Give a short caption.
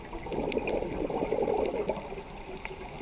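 Scuba diver breathing through a regulator underwater.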